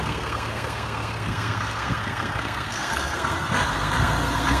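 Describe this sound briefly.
Tractor diesel engines running.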